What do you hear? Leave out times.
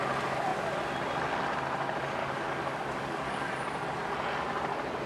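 Steady road traffic noise from vehicles running on a flooded, wet street.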